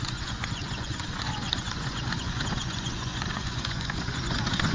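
Hard plastic wheels of a kids' battery-powered ride-on motorbike rattling and crunching over gritty dirt as it drives along, a steady run of small clicks over a low rumble.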